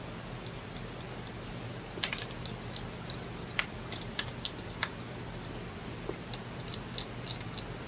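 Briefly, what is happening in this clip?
Kitten suckling at its mother cat.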